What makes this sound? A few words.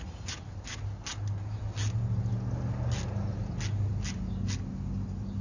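ratcheting screwdriver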